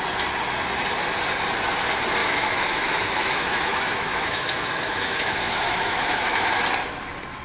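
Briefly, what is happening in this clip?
Compact narrow-strip metal slitting machine running steadily as the strip feeds through.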